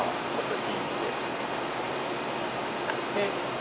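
Steady rushing machine noise, unchanging and spread evenly from low to very high pitches, with a short spoken word near the end.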